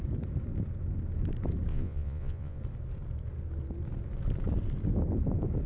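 Wind buffeting the microphone over the low rumble of bicycle tyres rolling on a paved trail, with a few light clicks or rattles about one and a half and four and a half seconds in.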